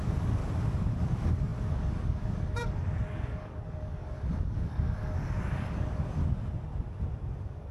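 Wind buffeting the microphone of a camera mounted on a moving car's bonnet, a loud rough low rumble, with a faint steady hum under it. About two and a half seconds in comes one brief, sharp toot.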